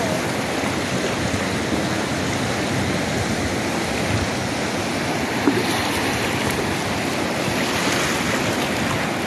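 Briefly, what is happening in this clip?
Fast, muddy river in flood rushing steadily over stones, a constant even roar of water.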